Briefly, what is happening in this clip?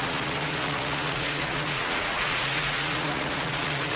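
Loud wind rushing over the on-board action camera of a foam RC glider in flight, with the steady hum of the plane's electric motor and propeller.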